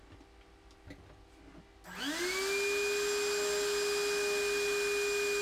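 A vacuum cleaner switched on about two seconds in, its motor whine climbing quickly to speed and then running steadily, sucking rainwater out of the bilge. Before it, a few light knocks and clicks as the hose is handled.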